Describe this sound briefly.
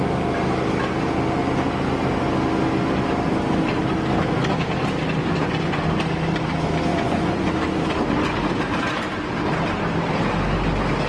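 Compact excavator engine running steadily as the machine tracks off a trailer and across a concrete floor.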